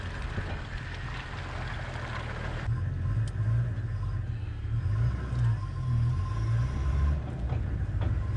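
Open safari 4x4's engine running, a steady low rumble, with a higher hiss that drops away about two and a half seconds in.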